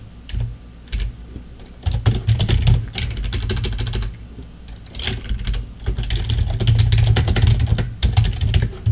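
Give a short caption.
Computer keyboard typing in quick bursts of keystrokes with short pauses between them, faint.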